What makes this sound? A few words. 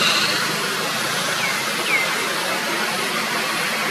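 traffic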